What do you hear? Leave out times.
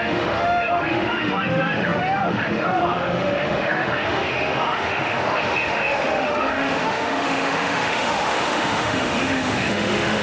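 A pack of IMCA Sport Modified dirt-track race cars running together, their V8 engines overlapping and rising and falling in pitch as the field goes around the track.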